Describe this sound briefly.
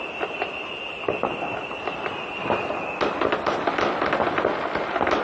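Fireworks and firecrackers going off across a city, heard from afar.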